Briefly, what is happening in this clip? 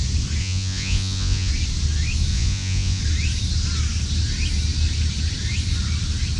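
Outdoor ambience.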